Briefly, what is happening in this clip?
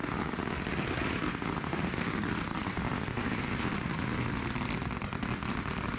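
Steady, dense din of a packed street crowd at a torchlit procession, with a low rumble underneath and no single sound standing out.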